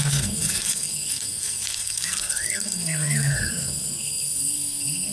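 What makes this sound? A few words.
night ambience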